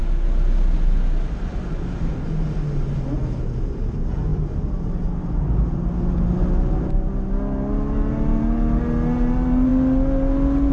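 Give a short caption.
Porsche 911 Carrera 2 (997) flat-six engine at full throttle, heard from inside the cabin.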